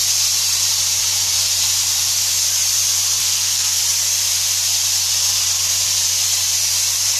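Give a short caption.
Devilbiss FLG5 gravity-feed spray gun hissing steadily as compressed air atomises two-part top coat onto a plywood panel.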